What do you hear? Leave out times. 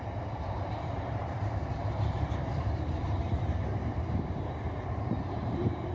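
Freight train of container wagons passing close by.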